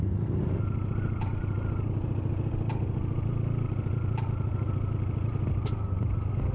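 Motorcycle engine running steadily, a dense low rumble with fast even pulsing and a few faint ticks about every second and a half.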